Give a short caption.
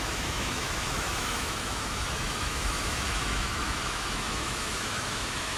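Steady industrial drone of an oil refinery's plant.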